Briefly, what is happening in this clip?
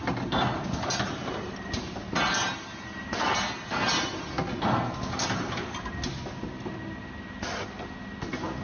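Steel round bars clanking and clinking irregularly as they roll and drop through the racks of an automatic round bar chamfering machine, over the machine's steady running hum.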